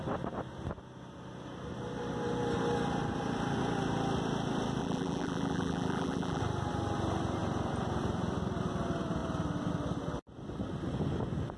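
Motorcycle engine running while riding, its pitch drifting up and down with the throttle, under a haze of wind rush. The sound cuts out for an instant near the end.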